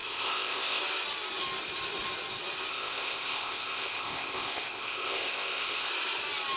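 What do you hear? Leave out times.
Table saw ripping a wooden strip: a steady, loud rasping noise of the blade cutting through wood.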